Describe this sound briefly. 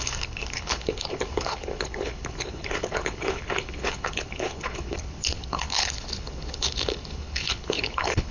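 Close-miked eating of cheesy pizza: bites into the crust and ongoing chewing.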